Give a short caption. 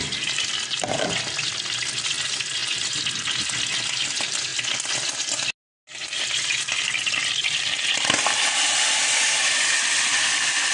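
Soaked rice sizzling and frying in melted butter in a stainless steel pot, a steady hiss.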